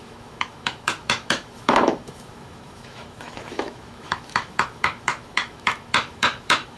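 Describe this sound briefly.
A hammer tapping a screwdriver wedged between the hide and the base of a deer's antler to pry the hide loose.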